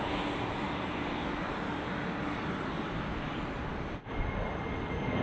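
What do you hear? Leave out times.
Boeing 747 freighter's four jet engines running at taxi power as the jet moves along the taxiway: a steady, loud rumble and rush.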